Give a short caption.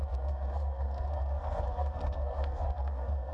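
Steady wind rush and tyre noise from a road bike rolling on asphalt, heard through a handlebar-mounted action camera, with occasional small clicks and rattles.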